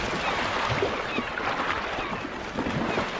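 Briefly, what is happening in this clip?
Seawater splashing and rushing as a humpback whale breaks the surface with its mouth open, lunge-feeding.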